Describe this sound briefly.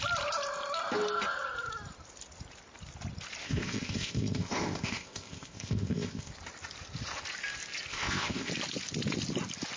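Tap water running and splashing onto produce and into a stainless steel colander as fruit and a cabbage are rinsed by hand, the splashing swelling and easing as the hands move under the stream.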